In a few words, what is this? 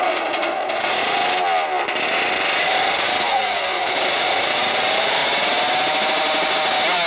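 motorcycle engine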